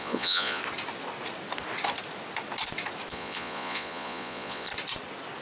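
Scattered sharp clicks of plastic LEGO parts as the ship model's anchor winch is turned and handled, a few isolated ones at first, then a quick cluster about halfway, then two more near the end.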